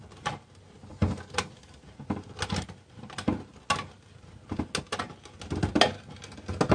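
Handheld smooth-edge manual can opener being cranked around the rim of a tin can: an uneven run of short clicks and scrapes, a few a second, as the cutting wheel works round the lid.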